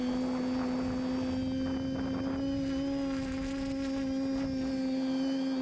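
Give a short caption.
TBS Discovery Pro quadcopter's brushless motors and propellers humming steadily in flight, heard from the camera on the drone.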